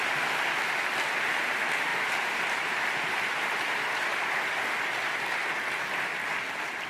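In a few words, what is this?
applause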